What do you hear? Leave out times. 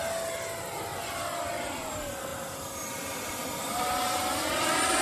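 FMS F-86 Sabre 80 mm electric ducted-fan RC jet flying at a distance.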